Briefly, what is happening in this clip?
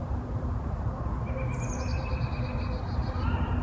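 Songbirds calling in the woods.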